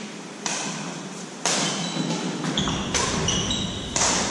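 Badminton rackets hitting a shuttlecock in a rally: four sharp hits about a second apart, each echoing in a large hall, with short high squeaks between them.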